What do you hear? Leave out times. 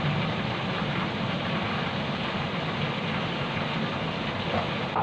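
Chicken pieces frying in hot oil in a wok, a steady sizzle at the half-cooked stage.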